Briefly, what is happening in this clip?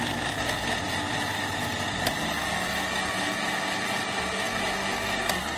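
Panasonic countertop blender motor running steadily, churning ice and vanilla ice cream into an Oreo milkshake.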